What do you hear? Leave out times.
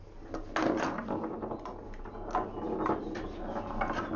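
Homemade wooden pinball table being played, with scattered sharp wooden clacks and knocks from its flippers and ball.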